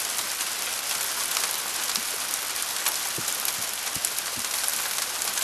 sudden ice rain, and it suddenly stops
(Sony PCM D50)